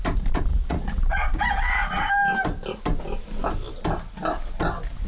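A rooster crows once, a held call of about a second and a half starting about a second in. Short knocks and rustles come before and after it.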